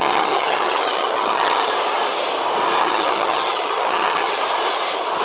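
Passenger train coaches passing close at speed: a steady rush of steel wheels on the rails, with repeated clicks as the wheels cross rail joints.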